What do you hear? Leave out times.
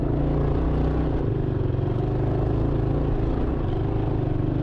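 Motorcycle engine running at fairly steady revs while the bike is ridden along a dirt trail.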